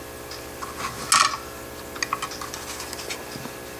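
Small handling noises from a Helios rebuildable dripping atomizer and its coil wire as the coil leads are worked into the posts: one brief louder rustle about one and a half seconds in, then a run of light clicks and ticks.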